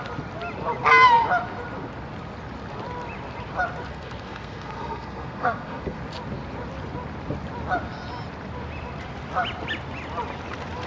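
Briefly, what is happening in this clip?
Geese honking.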